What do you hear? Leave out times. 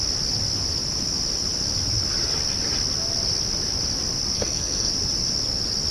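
A chorus of insects making a steady high-pitched drone in the evening grassland.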